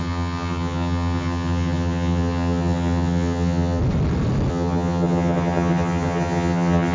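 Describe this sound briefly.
Kawasaki Ninja ZX-6R inline-four engine under way on a racetrack, heard through heavy wind rush on a helmet-mounted camera.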